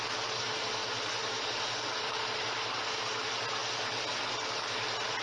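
Flour-coated chicken back pieces sizzling steadily as they deep-fry in hot oil in a stainless steel pan.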